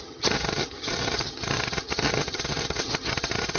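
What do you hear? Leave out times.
MIG welding arc run with the wire feed speed set too low.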